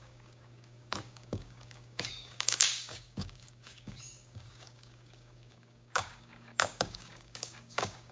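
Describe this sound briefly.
Thick slime being poked, squeezed and kneaded by hand: irregular sharp pops and clicks from trapped air, a few with a short squeak, over a faint steady low hum.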